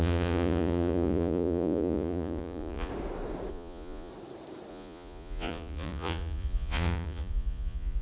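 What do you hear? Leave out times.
Artillery shell explosion.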